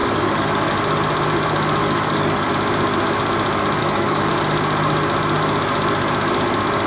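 Film projector running: a steady, loud mechanical hum and rattle that holds unchanged while the reel runs out to blank white light.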